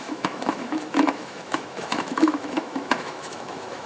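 Scattered light clicks and scrapes of plastic: the fuel cap being screwed onto a Homelite string trimmer's tank and the trimmer handled on the grass, with a sharper click near the end.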